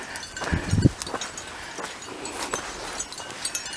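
Footsteps on sandy desert ground, with scattered crackles and scrapes from dry brush and a few dull thumps about a second in.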